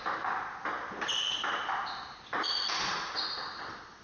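Table tennis rally: the ball clicks back and forth off the paddles and the table in a quick, fairly even rhythm, about two to three hits a second. A few short high squeaks come in between the hits.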